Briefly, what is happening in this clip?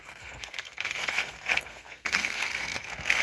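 Plastic wrappers crinkling and rustling, with the fabric of a bag shuffling, as plastic-wrapped supplies are handled and packed into the bag; the rustling comes and goes irregularly.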